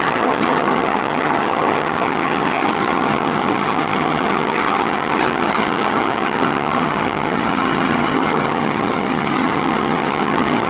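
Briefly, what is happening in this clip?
Volvo EC 700B HR high-reach demolition excavator running steadily under load while its hydraulic concrete shear crushes hard, steel-reinforced concrete.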